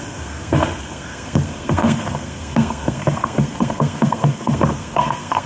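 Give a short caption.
Hands tapping and knocking close to the microphone.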